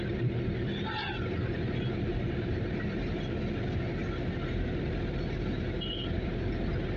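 Steady engine and road noise of a moving vehicle, heard from inside it.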